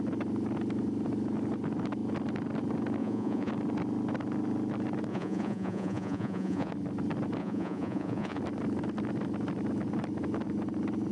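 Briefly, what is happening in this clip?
Cruiser motorcycle engine running steadily at cruising speed, heard from the rider's seat, with wind buffeting the microphone.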